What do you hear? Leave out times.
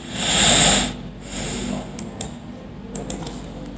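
A breath taken close to the microphone, the loudest sound.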